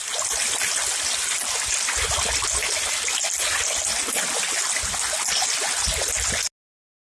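Small rocky stream pouring over boulders into a pool: a steady splashing rush of water that cuts off suddenly about six and a half seconds in.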